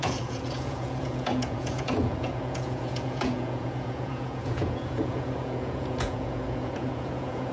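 Metal freeze-dryer trays clanking a handful of times as they are slid onto the shelves and the door is closed, over the steady hum of the freeze dryer's refrigeration running its pre-freeze.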